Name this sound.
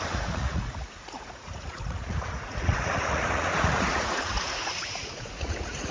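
sea waves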